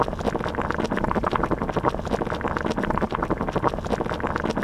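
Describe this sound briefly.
Water boiling in a pot: a steady, continuous bubbling.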